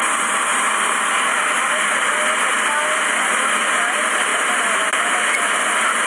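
Steady rushing air noise in a parked airliner's cockpit, the ventilation running, with faint voices in the background.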